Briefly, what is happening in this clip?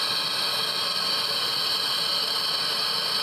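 Handheld gas brazing torch burning with a steady, loud hiss as its flame heats copper refrigerant pipe joints on an air-conditioner compressor.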